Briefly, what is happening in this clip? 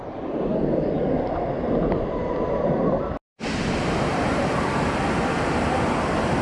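Pool water heard through an underwater microphone.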